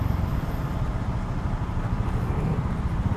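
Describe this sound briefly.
Yamaha R3 sport bike's 321 cc parallel-twin engine running steadily while the bike is ridden.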